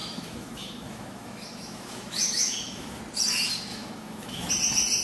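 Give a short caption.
Gouldian finches calling in an aviary.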